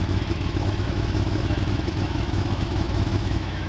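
Super stock pulling tractor's engine running steadily at low speed as the tractor sits stopped with the sled behind it after its pull.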